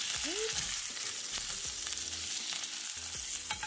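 A ribeye steak sizzling steadily in its own rendered fat in a non-stick aluminium pan, with no oil added, while it is turned over with silicone-tipped tongs onto its seared side.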